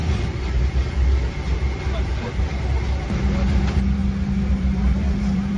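Airliner cabin background noise on the ground before takeoff: a steady low rumble, with a steady hum coming in about halfway through.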